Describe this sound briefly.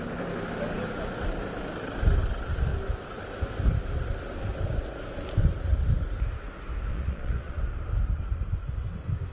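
Wind buffeting the microphone in irregular low rumbling gusts over a steady outdoor background hum.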